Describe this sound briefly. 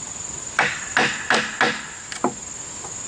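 A steady high-pitched insect drone, with a wooden club knocking bamboo poles into the joints of a bamboo table frame.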